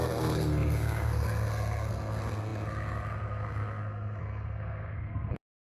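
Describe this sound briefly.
A 1946 Fairchild 24 single-engine propeller airplane passes low overhead.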